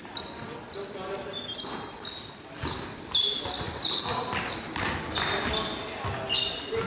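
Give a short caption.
Basketball game in play in an echoing sports hall: the ball bouncing on the floor again and again, many short high squeaks of sneakers on the court, and players' voices calling out.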